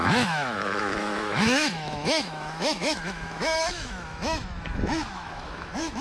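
Small nitro glow engine of a 1/8 off-road RC buggy (Ultimate M5, 3.5 cc two-stroke) revving hard in quick repeated bursts, its pitch rising sharply and falling back about a dozen times as the throttle is worked.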